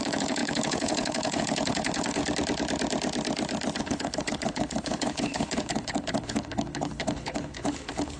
Sound effects > Objects / House appliances
GAMECas-Samsung Galaxy Smartphone, CU Spin To Win Wheel Nicholas Judy TDC
A spin to win wheel. Recorded at Shoe Carnival.